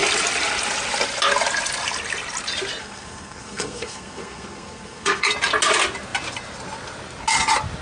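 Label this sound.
water pouring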